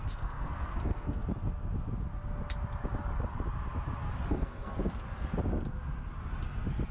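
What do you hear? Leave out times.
Road traffic passing close by: a broad rushing hiss of vehicles going past that swells and fades, over a steady low rumble, with a few sharp clicks.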